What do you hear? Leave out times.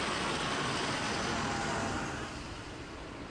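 Diesel farm tractors driving past one after another.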